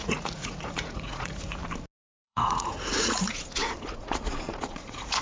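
Close-miked eating: biting and chewing a large omelette-wrapped roll, with short wet clicks and smacks. The sound drops out to dead silence for about half a second partway through.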